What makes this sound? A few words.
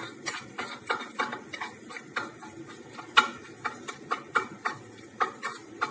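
spoon stirring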